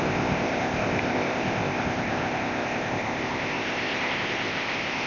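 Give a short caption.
Ocean surf breaking on a beach: a steady, even rush of waves.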